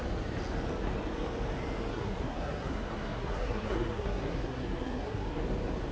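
Shimano Twin Power spinning reel being cranked steadily to retrieve a lure, a faint even whir that stops shortly before the end, over a constant low rumble.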